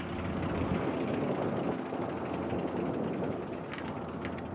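Shvetsov ASh-62 nine-cylinder radial engine of an Antonov An-2 running steadily at low power, its propeller turning.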